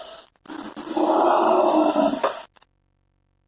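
A man breathing in deeply through his nose into cupped hands, one long breath starting about half a second in and lasting about a second and a half.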